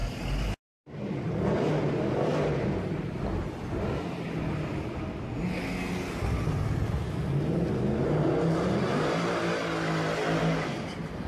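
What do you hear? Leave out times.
Street traffic.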